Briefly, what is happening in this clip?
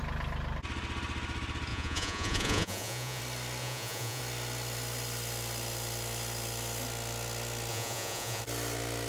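Tractor engine running steadily.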